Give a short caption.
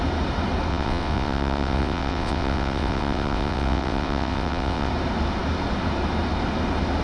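Steady wind rush over a low vehicle rumble on a snow-choked street in a blizzard.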